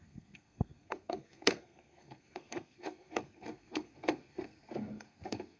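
Phillips screwdriver working out the screws of a motorcycle's air filter box cover: a run of small, irregular metal clicks and scrapes, two or three a second.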